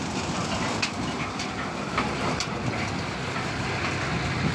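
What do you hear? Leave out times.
Tractor-driven mini combine thresher running steadily while threshing cumin: a dense, steady mechanical drone with a low hum and scattered sharp clicks.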